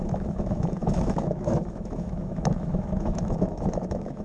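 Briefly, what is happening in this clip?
Mountain bike riding down a rocky dirt trail: a steady loud rumble of tyre and wind noise on the camera's microphone, with frequent sharp clicks and knocks as the bike rattles over stones.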